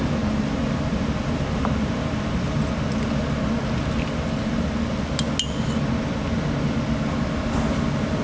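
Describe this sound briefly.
Steady low machine hum of a shop kitchen.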